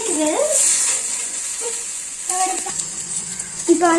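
Diced carrot and beans sizzling steadily in hot oil in a steel kadai, stirred with a steel spatula.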